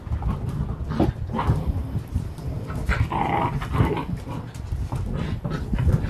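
Nearly eight-week-old puppies and their mother dog play-fighting, with low growling throughout and a brief higher cry about three seconds in, over scuffling on a wood floor.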